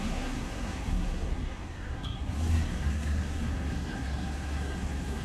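Renault Kwid's freshly overhauled three-cylinder petrol engine idling quietly just after starting, heard from inside the cabin. A faint steady whine joins about two and a half seconds in.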